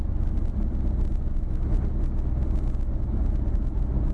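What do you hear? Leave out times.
Vehicle engine and road noise heard from inside the cabin while driving: a loud, steady low rumble.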